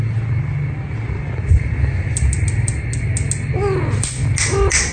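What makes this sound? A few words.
finger snapping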